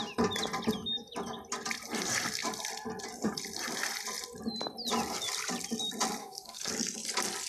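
Water pouring from a hand pump's spout and splashing onto the concrete platform as the pump handle is worked, with short clicks and splashes throughout.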